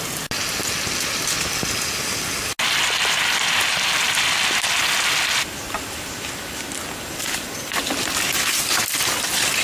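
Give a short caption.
Water sizzling and popping in a clay pan over a small wood fire, with crackling from the fire.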